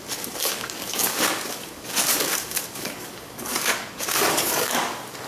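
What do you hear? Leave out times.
Protective plastic film being peeled off a new headlight assembly, crinkling and crackling in irregular bursts.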